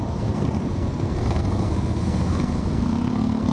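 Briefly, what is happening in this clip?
Motorcycle engines of a large pack of cruiser bikes running at low speed, the nearest bike's exhaust note steady throughout.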